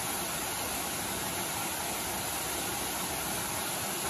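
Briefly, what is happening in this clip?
Steady rush of a waterfall pouring into a rock pool.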